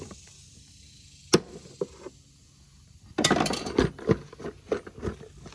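Hard plastic airbox of a Kawasaki Brute Force 300 ATV being worked loose from the frame by hand: a sharp snap about one and a half seconds in, then from just past the middle a second of dense rattling and scraping of plastic on plastic, followed by scattered knocks.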